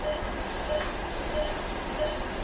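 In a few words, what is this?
patient monitor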